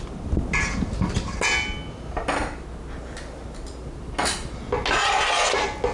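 Chef's knife scraping chopped cabbage off a cutting board into a stainless steel mixing bowl, with the back of the blade: a rasping scrape in the second half. Before it there are a few light knocks and a brief metallic clink about one and a half seconds in.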